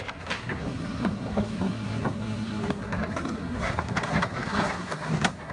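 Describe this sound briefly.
A heavy machine's engine runs steadily under a hydraulic scrap shear cutting up an old crawler loader.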